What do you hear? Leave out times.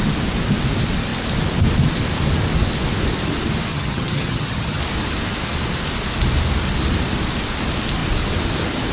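Thunder rolling over steady rain.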